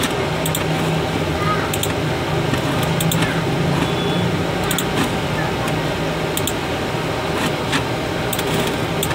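Scattered single clicks at a computer, about one every second or two, heard over steady room noise with a low hum.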